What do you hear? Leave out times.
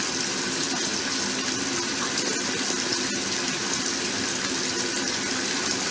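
Water running steadily with a faint steady whine beneath it, unchanging throughout.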